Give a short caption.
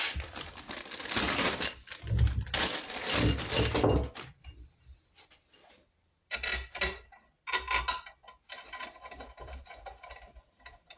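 Workbench handling noise.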